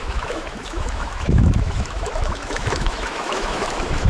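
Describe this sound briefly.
Small sea waves lapping and sloshing against the shoreline rocks, with wind rumbling on the microphone and a few louder low thuds.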